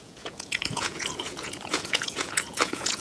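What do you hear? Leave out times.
Close-miked eating sounds of black bean noodles (jjapaghetti).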